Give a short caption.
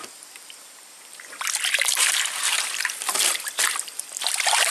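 Water sloshing and splashing in irregular strokes as a person wades through deep stream water.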